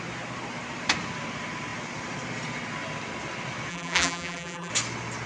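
Steady machinery engine hum on a construction site, broken by a sharp knock about a second in and two more near the end.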